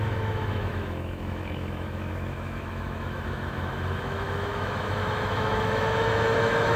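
Motor vehicle engine running steadily with a low hum and a faint whine that rises slowly in pitch, getting gradually louder.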